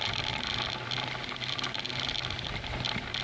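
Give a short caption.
Bicycle ridden along a woodland path, picked up by a bike-mounted camera: continuous tyre and wind noise with frequent small rattles and bumps, over a steady low hum.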